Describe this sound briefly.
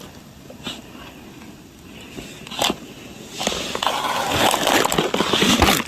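Plastic packaging crinkling and rustling as bagged craft supplies are handled, with a few sharp clicks.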